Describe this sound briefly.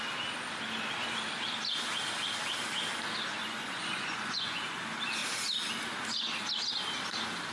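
Outdoor street ambience: birds chirping in short, repeated calls over a steady background hum.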